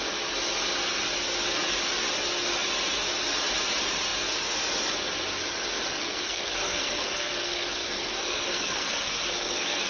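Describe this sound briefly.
Handheld hair dryer blowing steadily, with a low motor hum under the rush of air.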